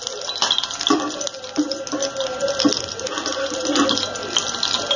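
Ghee sizzling on a hot tawa, foaming and bubbling with a dense, fine crackle of small pops.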